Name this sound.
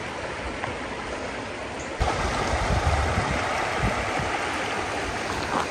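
creek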